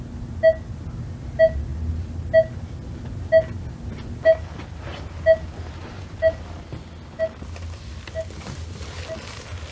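Hospital bedside heart monitor beeping steadily about once a second, each beep short and mid-pitched, growing fainter over the second half, over a low room hum.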